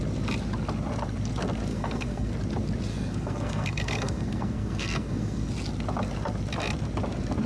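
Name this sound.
boat engine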